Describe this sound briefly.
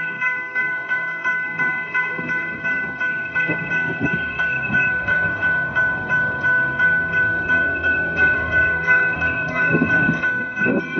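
Railroad grade-crossing bell ringing in a steady rapid rhythm as the crossing activates.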